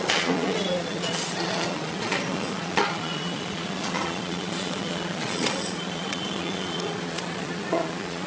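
Busy restaurant kitchen ambience: a steady low hum under occasional sharp clinks and knocks of plates and serving utensils, with background voices.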